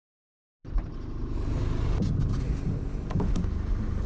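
A vehicle driving: a steady low rumble of engine and road that starts suddenly just under a second in, with a few short knocks or rattles over it.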